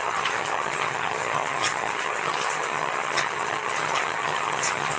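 Steady, even hiss of rain falling, with a few faint sharp ticks about every second and a half.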